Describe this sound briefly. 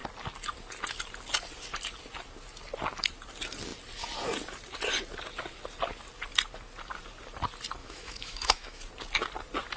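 Close-up eating sounds: a person biting and chewing a large piece of braised meat in red sauce.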